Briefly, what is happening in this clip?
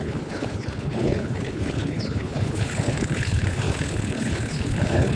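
Pinarello Dogma road bike rolling over a rain-wet concrete street: a steady hiss of tyres on the wet surface mixed with wind on the microphone.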